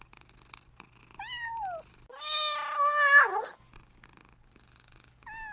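Domestic cat purring steadily, broken by meows. A short falling meow comes about a second in, then a long, louder meow that drops in pitch at its end, and another short falling meow near the end; the purring pauses during the long meow.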